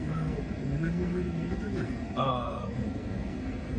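Steady low rumble inside a car cabin with the engine running, under low conversational voices. About two and a half seconds in comes a brief higher-pitched sound with a sliding pitch.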